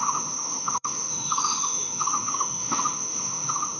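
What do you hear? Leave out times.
Insect chorus: a loud, steady high-pitched whine over a fast pulsing trill.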